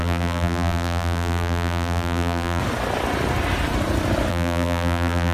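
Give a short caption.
Water gushing from a burst water main across a flooded street, a steady rushing with a deep rumble.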